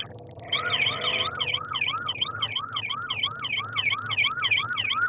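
Police car siren in fast yelp mode, rising and falling about three times a second, starting about half a second in and loudest near the end. It is heard from inside a car's cabin over the low hum of its engine.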